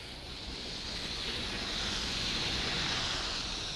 Sound effects > Vehicles
tampere bus14
transportation, bus, vehicle